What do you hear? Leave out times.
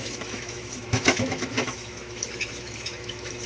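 Dishes being washed by hand at a stainless steel sink: plastic plates and bowls knocking together and set down in a plastic dish rack.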